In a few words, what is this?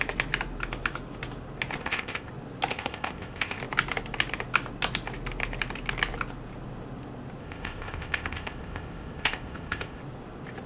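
keyboard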